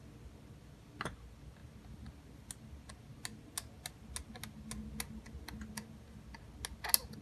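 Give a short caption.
Scattered clicks and light knocks of 1/16 scale model truck wheels and tires being worked off their axles and set down, with a handful of sharper knocks among the small handling clicks.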